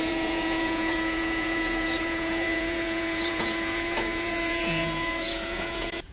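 Handheld electric power tool running steadily at full speed without load: a constant whine over a hiss. It cuts off suddenly about six seconds in.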